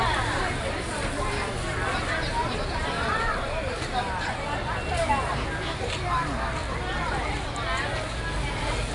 Linkou Rd., Linkou Dist. - Walking through the traditional market
Walking through the traditional market
Sony PCM D50+ Soundman OKM II
New Taipei City, Taiwan, 4 July 2012, ~09:00